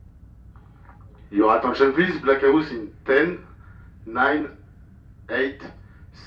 Soundscapes > Indoors
Blackout Announcement – Saint-Nazaire Shipyard Field recording captured at the port of Saint-Nazaire, France, during the scheduled “blackout” at a cruise-ship construction site. Recorded on a Zoom H5 with the XY stereo capsule. Subtle reverb from the metal structures gives the voice a haunting, resonant quality. Use this sound for: industrial scenes, documentary moments, shipyard atmospheres, or any project needing the texture of a live announcement in a large acoustic space.